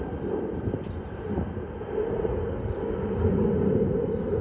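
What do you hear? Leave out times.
Airbus A330 twin-engine airliner climbing overhead.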